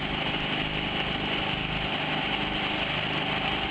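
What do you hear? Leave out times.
Bawad mud motor, a swamp-going outboard boat engine, running steadily at an even, unchanging speed.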